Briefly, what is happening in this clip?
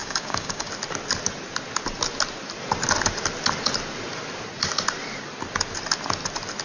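Typing on an iPhone's touchscreen keyboard: quick, irregular, faint taps and clicks, one per keystroke.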